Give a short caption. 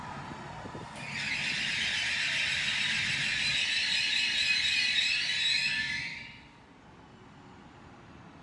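Electric trains in an underground station. An X61 Pågatåg whines as it pulls away.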